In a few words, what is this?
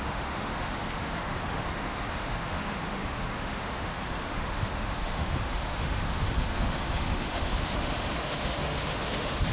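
fountain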